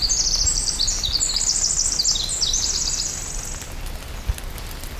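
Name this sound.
bird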